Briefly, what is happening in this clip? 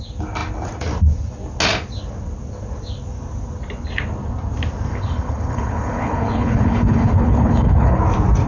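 Close-up handling noise from refitting a subwoofer driver: scattered clicks and taps of a screwdriver and fingers on the driver's frame and screws over a low handling rumble.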